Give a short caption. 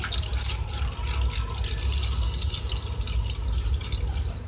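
Electric pet water fountain running: its stream trickles and splashes steadily into the bowl, over a steady low hum.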